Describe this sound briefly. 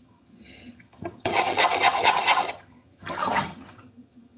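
A metal spoon stirring and beating thick handesh batter in an aluminium saucepan.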